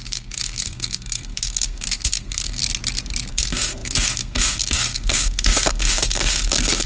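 Irregular crackling and scratching noise, many short dry bursts over a steady low hum, growing denser and louder about three and a half seconds in.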